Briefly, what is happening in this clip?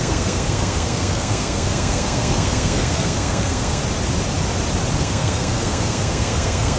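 Steady rushing of whitewater at a river falls: an even, unbroken hiss with no changes in level.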